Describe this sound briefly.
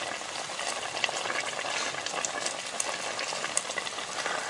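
A pot of oden simmering on a camp stove, a steady hiss, with a few light clicks of metal chopsticks against the pot and a steel cup.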